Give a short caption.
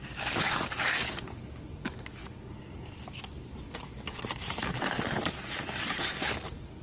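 Handling noise.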